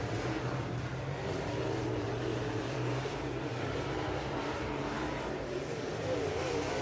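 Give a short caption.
Several dirt-track race cars running laps together, their engines rising and falling in pitch as they go on and off the throttle around the oval, heard from the grandstand.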